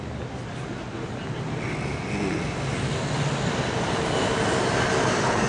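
Urban street traffic noise, growing steadily louder.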